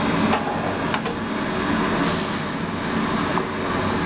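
Steady background hum over an omelette in a steel frying pan, with two light clicks of a metal spatula against the pan about half a second and a second in, and a brief brighter hiss about two seconds in.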